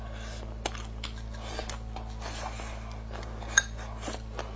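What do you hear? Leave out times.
Close-miked eating: chewing and crunching.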